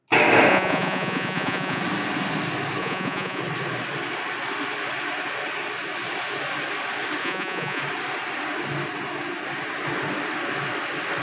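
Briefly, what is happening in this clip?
Electric marble floor grinding machine running steadily.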